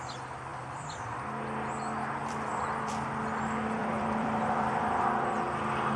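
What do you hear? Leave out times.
A motor running steadily with a low hum.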